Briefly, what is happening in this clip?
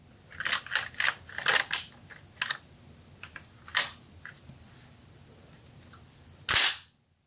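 Plastic Lego bricks of a hand-held Lego gun model clicking and rattling in short bursts as it is handled, with three single sharp plastic snaps standing out as the loudest sounds.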